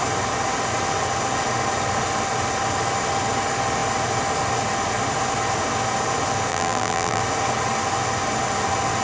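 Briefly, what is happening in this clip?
Steady whirring hiss with a constant high hum, unchanging throughout. It is the background noise laid onto a silent 8mm home-movie transfer, not sound from the scene.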